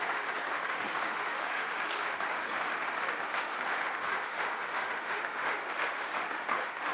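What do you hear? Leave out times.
An audience applauding.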